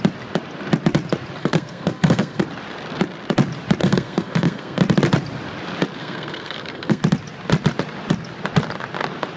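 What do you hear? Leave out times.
Fireworks finale close to the launching site.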